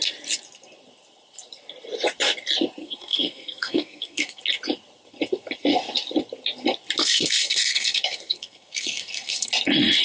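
Crispy breading of a KFC fried chicken thigh crackling as it is pulled apart by hand close to the microphone: scattered small crunches and clicks, with denser crackling bursts about six and a half and eight and a half seconds in.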